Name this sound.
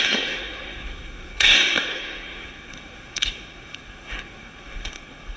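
shotgun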